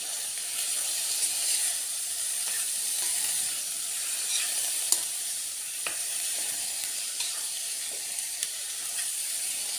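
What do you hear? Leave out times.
Cauliflower and green peas sizzling as they fry in a stainless steel pan, with a steel spoon clicking and scraping against the pan as they are stirred.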